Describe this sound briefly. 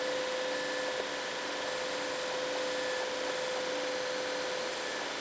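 Bambu Lab 3D printer running while it prints a first layer: a steady fan whir with a constant hum, and higher motor tones that switch on and off in short stretches as the print head moves across the bed.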